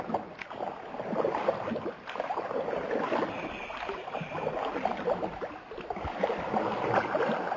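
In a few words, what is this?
canoe paddling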